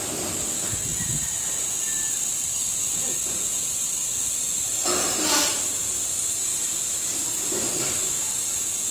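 Cicadas in the surrounding trees, a steady high-pitched drone. About five seconds in, a brief louder sound rises above it.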